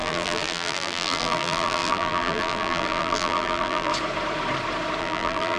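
Vehicle engine running steadily, with a few light clicks in the second half.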